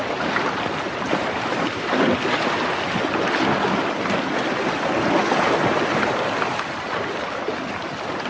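Water splashing and churning as a herd of buffalo wade and push through a waterhole.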